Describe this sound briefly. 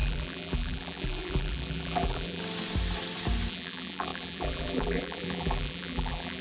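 Chopped red onion sizzling in hot olive oil in a nonstick frying pan, with a wooden spatula scraping it out of a bowl and stirring it around the pan.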